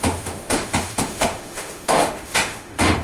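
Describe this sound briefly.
Hands patting and slapping pieces of bread dough flat on a plastic sheet.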